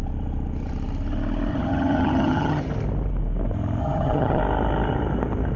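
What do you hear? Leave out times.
2004 Harley-Davidson Dyna's Twin Cam 88 V-twin running through a Bassani exhaust on a freshly flashed tune, under way.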